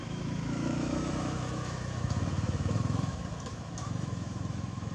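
Motorbike engine passing on the road, growing louder and then fading away a little past the middle.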